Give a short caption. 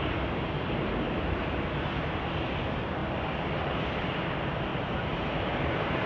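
Airbus A320 jet engines at takeoff power.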